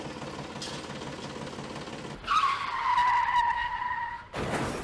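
Running sound of a miniature DIY tractor pulling a loaded trolley. It starts as a steady rattling rumble. About two and a half seconds in, a loud high whine sets in and falls slightly over two seconds, and a burst of hiss comes near the end.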